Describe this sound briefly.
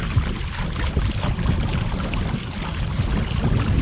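Wind noise on the microphone with water hiss along the hull of a kayak moving at about 4.5 mph, a steady rumble without any clear motor tone.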